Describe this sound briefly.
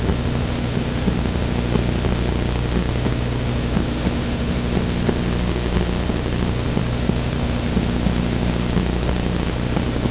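Steady electrical hum and hiss with frequent small ticks and no other sound: the noise floor of an old videotape copy.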